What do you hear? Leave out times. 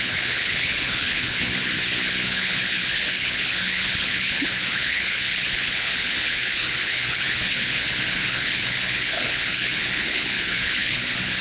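Steady outdoor background: an even high hiss with a low steady hum underneath, and a faint tick or two.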